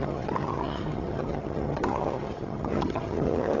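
Tennis rally on a grass court: sharp racket strikes on the ball about a second and a half apart, with fainter ticks of bounces and footwork over a low crowd murmur. Crowd applause swells near the end as the point is won.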